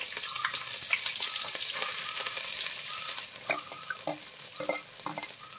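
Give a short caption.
Diced cabbage sizzling as it drops into hot oil in a wide metal pan, with scrapes and clicks of a metal spatula pushing it off a steel plate.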